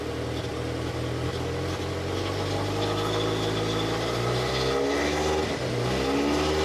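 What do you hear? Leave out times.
Subaru Sambar kei truck engine running just after starting on a replacement carburetor, which shows its crank-no-start was a carburetor fault. It idles steadily.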